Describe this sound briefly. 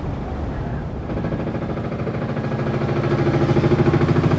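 A boat's inboard engine running with a fast, steady chug.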